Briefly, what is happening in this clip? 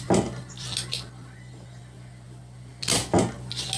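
Spring-loaded desoldering pump (solder sucker) firing on the solder joints of a circuit board.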